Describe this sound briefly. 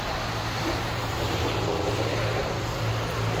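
City street traffic.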